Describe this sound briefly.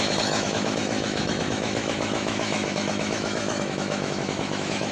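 Chainsaw engine of an Alaskan chainsaw mill running steadily without a cut; the sound holds even throughout.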